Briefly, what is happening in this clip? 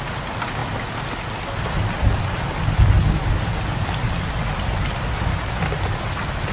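Light, gentle rain falling steadily, an even hiss of drops on surfaces.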